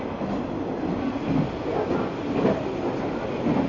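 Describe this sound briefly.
Running sound inside a JR KiHa 120 diesel railcar on the move: a steady rumble of engine and wheels on rail, broken by frequent irregular clacks and knocks.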